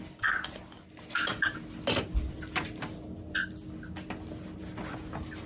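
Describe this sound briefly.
Cardboard and tape being handled on a tabletop.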